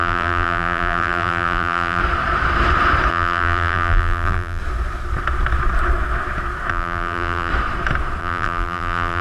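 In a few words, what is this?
skis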